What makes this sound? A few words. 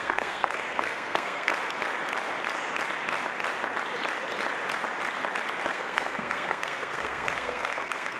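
applause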